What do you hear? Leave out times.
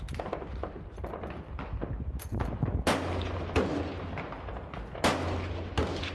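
Gunfire on an outdoor shooting range.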